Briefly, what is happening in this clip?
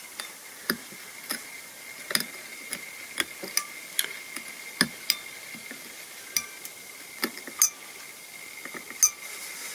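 Tip of a hobby knife blade picking and scraping at the face of a guitar headstock: an irregular run of faint, sharp ticks and clicks.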